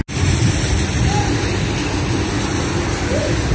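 Steady rushing outdoor noise, with brief dead silences at the edits just after the start and at the end.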